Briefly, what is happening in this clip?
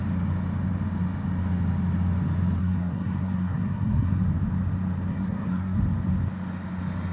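Kubota rice combine harvester working in the crop.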